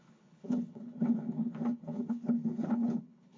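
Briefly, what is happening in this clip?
Close handling noise.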